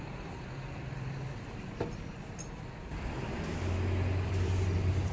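A motor vehicle's engine running, a steady low rumble that grows louder and deeper about two and a half seconds in.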